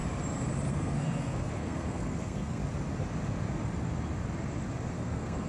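Steady low rumble of an approaching Florida East Coast diesel freight train.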